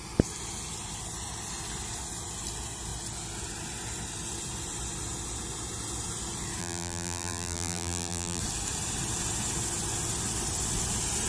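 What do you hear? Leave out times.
Claas Lexion combine harvester running under load while cutting crop, getting steadily louder as it approaches.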